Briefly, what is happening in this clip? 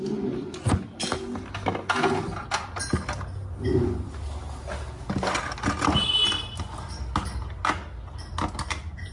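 Small hard objects handled on a countertop: a run of irregular clicks, taps and light clinks as a hearing aid is taken out and readied.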